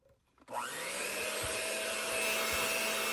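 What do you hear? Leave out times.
Electric mixer with a wire whisk beating cake batter, running at a steady speed with a constant whine.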